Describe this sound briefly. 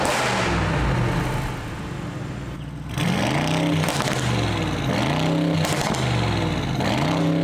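Mercedes-AMG G63's twin-turbo V8 through a catless Fi Exhaust, revved over and over in short throttle blips.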